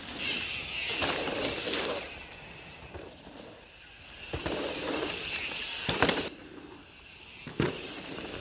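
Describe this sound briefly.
Enduro mountain bike riding dirt jumps: tyres rolling and scrubbing over dirt, swelling and fading as the bike passes. Several sharp thuds of landings.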